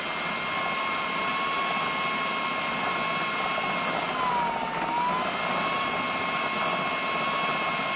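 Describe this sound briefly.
Food processor motor running at full speed, its blade chopping minced meat and parsley into a smooth kofta mixture.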